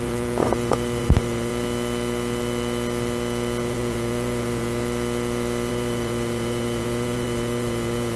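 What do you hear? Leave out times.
Steady electrical mains hum on a quiet recording.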